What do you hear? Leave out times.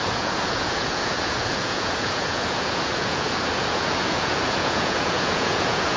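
Steady rush of falling water, a waterfall or fast creek, with an even hiss.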